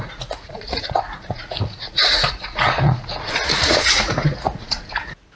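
Pug puppy chewing and sucking on the soft ear of a toy: wet smacking and clicking, with louder snuffling at about two and four seconds in. The sound cuts off suddenly near the end.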